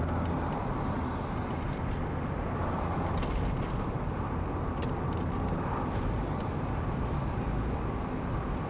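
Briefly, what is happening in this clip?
A car driving in city traffic: steady low engine and road noise.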